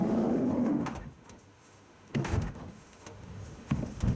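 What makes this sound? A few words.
sliding door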